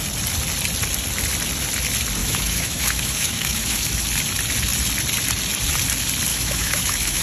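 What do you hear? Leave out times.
Splash pad fountain jets spraying, with water splashing steadily onto wet paving tiles.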